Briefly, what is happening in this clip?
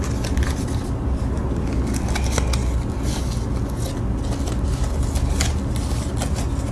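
A thin sheet of edible paper being folded by hand into a paper airplane, close to the microphone: soft, scattered paper crinkles and crackles as it is creased.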